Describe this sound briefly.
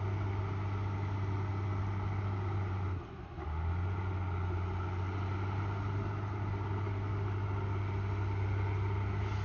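Heavy diesel engines of crawler bulldozers running steadily under load while pushing dirt.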